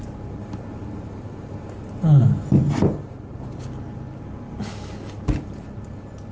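A man eating a forkful of feta cheese with peanut butter. A little over two seconds in he makes a brief muffled voice sound with his mouth full, followed by two sharp clicks. A single sharp knock comes near the end.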